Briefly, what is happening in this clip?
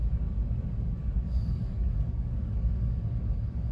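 Steady low rumble of an Acela Express trainset running at speed, heard from inside the passenger car.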